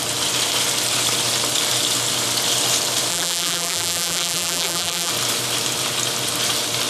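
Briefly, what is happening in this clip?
Salmon fillet pieces sizzling in hot oil in a nonstick frying pan with green onion, ginger and garlic.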